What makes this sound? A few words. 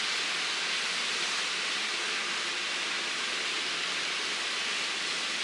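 ambient noise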